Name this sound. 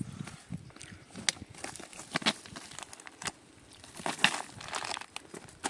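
plastic bottle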